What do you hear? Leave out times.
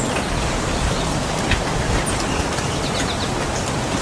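American goldfinches chirping at a seed feeder: short, high calls scattered through.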